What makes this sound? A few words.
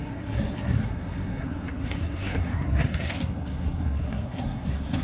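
diesel engine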